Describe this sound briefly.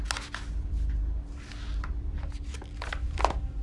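Paper rustling with short crisp rustles and clicks as a manila envelope and its contents are handled and leafed through, over a low steady hum.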